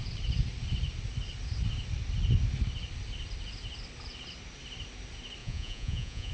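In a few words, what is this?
crickets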